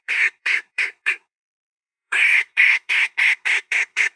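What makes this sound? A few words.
duck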